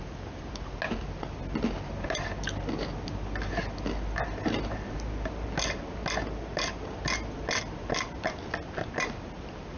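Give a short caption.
Close-miked chewing of yogurt with crunchy bear-shaped biscuit pieces.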